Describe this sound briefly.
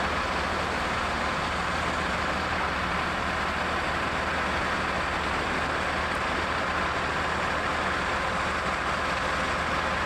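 Diesel engines of a mobile crane and a wheel loader running at a steady low drone. A couple of dull knocks come past the midpoint.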